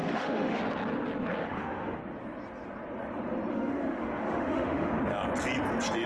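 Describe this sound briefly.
Jet noise from a Saab JAS 39C Gripen's single Volvo RM12 turbofan during a flying display pass, a steady rumble with slowly gliding pitch.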